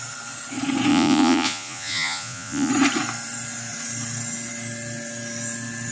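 Milking machine under vacuum, its claw and teat-cup inflations sucking hot bleach sanitiser water out of a bucket. Two loud gulping sucks, about one second and three seconds in, as the cups are raised and air rushes in with the water, then a steady suction hum from the vacuum line.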